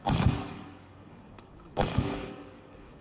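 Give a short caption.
Century Arms C39 V2 AK-47-pattern rifle in 7.62×39 fired in slow single shots.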